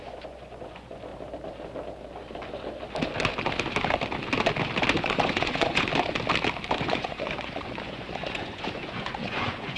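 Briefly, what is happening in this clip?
Horses galloping.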